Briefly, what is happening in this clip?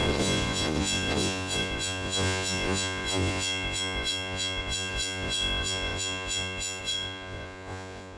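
Diesel locomotive passing close by and moving off, its low rumble fading.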